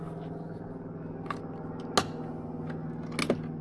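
A few short sharp clicks and taps, like small objects handled on a table: one just after two seconds and a quick pair about three and a half seconds in, over a steady low hum.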